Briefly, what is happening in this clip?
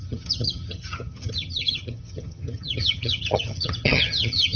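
A brood of month-old chicks peeping continually: many short, high-pitched peeps in quick runs, over a low steady hum, with a few light knocks.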